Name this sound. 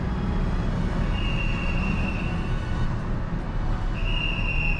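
whistle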